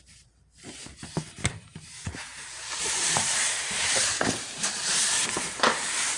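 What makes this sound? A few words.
rubbing noise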